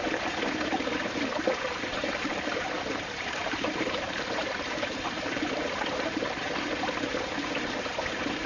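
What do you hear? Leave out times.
Steady running water, trickling without a break.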